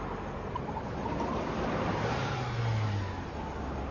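A car driving along a street, its engine and tyre noise swelling about halfway through and then easing off.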